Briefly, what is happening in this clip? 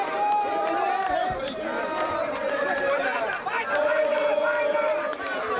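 A crowd of football spectators cheering and shouting to celebrate a goal, many voices overlapping.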